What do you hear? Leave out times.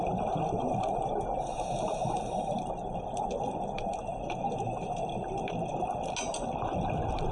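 Underwater ambience on a coral reef: a steady hiss with scattered clicks.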